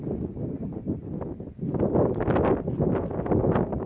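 Footsteps crunching on stony ground, with wind on the microphone; the steps get louder about halfway through.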